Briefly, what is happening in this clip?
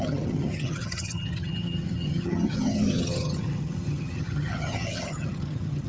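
Motorcycles riding past one after another, their engines running steadily.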